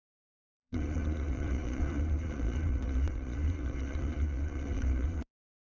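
Wind buffeting a bicycle-mounted camera's microphone while riding, a loud, unsteady low rumble mixed with road noise, with two small clicks midway. It starts abruptly about half a second in and cuts off suddenly near the end.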